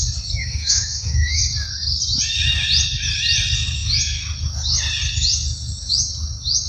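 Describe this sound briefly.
Forest ambience.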